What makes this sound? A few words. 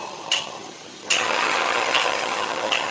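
breathing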